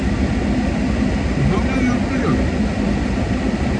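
Steady low rumble of a car's cabin, heard from inside the car, with faint voices murmuring about halfway through.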